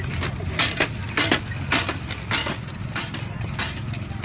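Footsteps crunching on gravel, about two steps a second.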